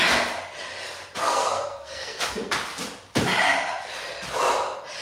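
A woman gasping and breathing hard from exertion, with loud breaths coming about once a second. Between the breaths are a few short knocks as her hands and feet hit the floor during burpees.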